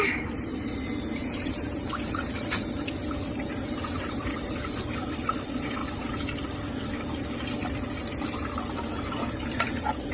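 Water trickling and dribbling from a shallow plastic tray onto wet brick steps, with small splashes, over a steady background noise.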